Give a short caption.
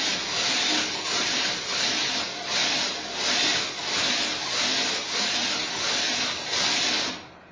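Two small synchronised electric kite-line winches whirring.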